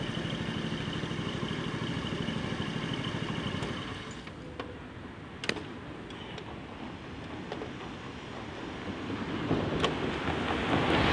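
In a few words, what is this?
scooter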